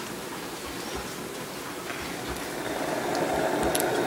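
Philips electric kettle switched on with a click, then its water starting to heat: a low rushing noise that grows steadily louder.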